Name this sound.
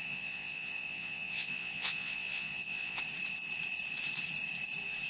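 crickets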